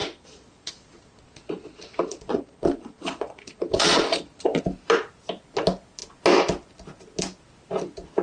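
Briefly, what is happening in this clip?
Small metal pocket-knife parts clicking and clacking against each other as they are handled.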